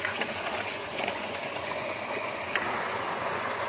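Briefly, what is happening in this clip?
Water splashing and running in a shallow pond.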